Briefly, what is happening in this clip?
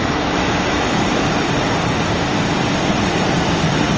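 Boeing 767-300ER's twin turbofan engines at takeoff thrust as the airliner rolls down the runway, lifts off and climbs away.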